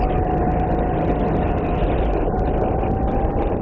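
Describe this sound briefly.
Racing kart engine running hard on track, heard close up from onboard with wind noise on the microphone.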